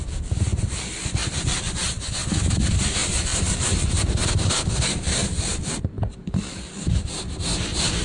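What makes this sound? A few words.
scraping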